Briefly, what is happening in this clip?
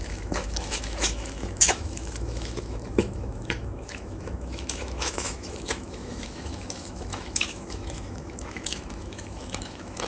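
Gloved hands tearing apart a roasted duck, with chewing: irregular small crackles and snaps as meat and skin pull away from the bones, over a low steady hum.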